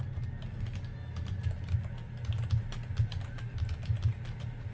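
Typing on a computer keyboard: quick irregular key clicks, over a steady low hum.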